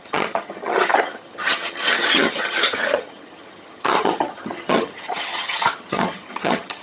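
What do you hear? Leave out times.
Hands handling a Blu-ray box set's packaging: cardboard digipak panels folding, plastic disc trays clicking and card rustling. The sound comes as irregular clusters of clicks and taps with short quiet gaps between.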